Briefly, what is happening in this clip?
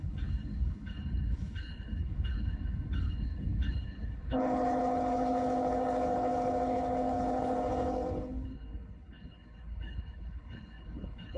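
Freight locomotive's multi-chime air horn sounding three blasts.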